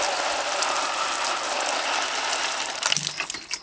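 Garden hose spray nozzle sprinkling water onto compost in a tray of plastic seed pots: a steady hiss of spray and droplets pattering on wet soil, which stops a little after three seconds in. It is a light watering, given so the compost and seeds are not washed away.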